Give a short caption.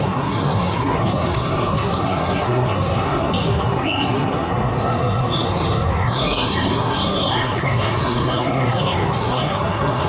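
Small birds chirping and twittering in many short high calls over a steady background hiss.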